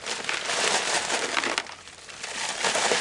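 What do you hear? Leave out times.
Dry concrete mix being poured from its bag into a plastic tub, the bag crinkling and the powder rushing out in several long pours.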